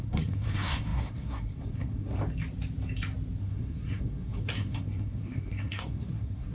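A person chewing a bite of veggie burger, with irregular short mouth sounds. A steady low hum runs underneath.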